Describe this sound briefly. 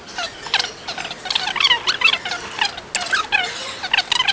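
A hand-held sanding stick, sandpaper glued onto a lollipop stick, rubbed back and forth on the painted sculpture's surface, making a run of short, irregular squeaky strokes.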